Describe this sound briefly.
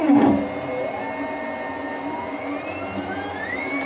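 Stepper motors of a homemade CNC router driving the carriage along its ball screw.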